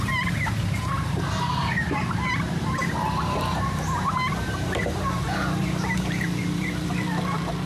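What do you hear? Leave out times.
A feeding flock of turkeys and chickens calling, many short chirping calls overlapping, over a steady low hum.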